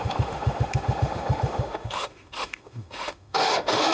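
Honda Super Dream motorcycle's single-cylinder engine running, then dying away about two seconds in. About a second later the electric starter motor cranks it with a rough, rhythmic whir. The starter pulls fairly strongly but is a bit wheezy on a weak battery.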